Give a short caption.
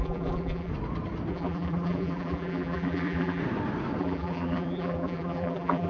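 Heavy harbour machinery rumbling steadily as a crane hoists a hanging crate.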